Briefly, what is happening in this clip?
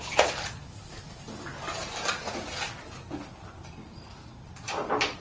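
A few short clicks and clatters of small tools and materials being handled at a workbench, about six spread over the stretch, over a faint steady low hum.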